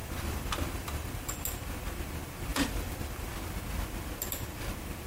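A few faint computer mouse clicks, some in quick pairs, over near-silent room tone.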